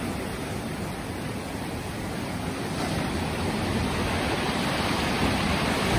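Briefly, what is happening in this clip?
Ocean surf breaking and foaming among dark boulders on a rocky shore.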